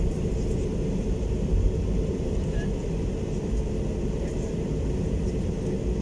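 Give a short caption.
Steady low rumble inside the cabin of an Airbus A320neo taxiing at low engine power, with a steady engine hum over it.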